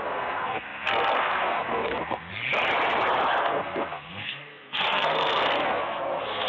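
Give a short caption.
Nissan Patrol 3.3-litre turbo's tyres spinning in a burnout, loud and continuous, with the engine revving.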